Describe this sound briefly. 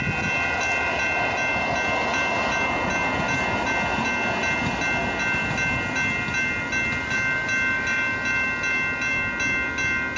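Railroad crossing warning bells ringing in a steady, even pulse, with a train going through the crossing.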